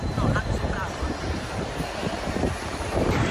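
Outdoor city street ambience: wind buffeting the microphone over a low, uneven rumble of traffic, with two short high chirps about half a second in.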